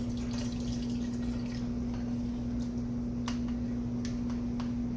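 Broth dripping and trickling off a slotted spoon into a pot of soup, with a few light clicks near the end, over a steady low hum.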